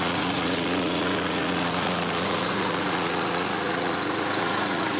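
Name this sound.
lawn mower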